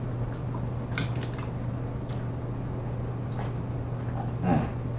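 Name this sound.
hiccup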